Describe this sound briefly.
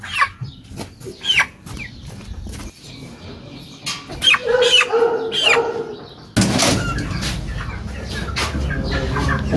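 Chickens squawking and flapping their wings as they are caught and held by the legs: short, high, falling calls throughout, with three louder bursts of squawking and fluttering.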